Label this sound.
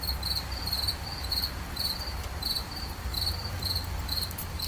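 cricket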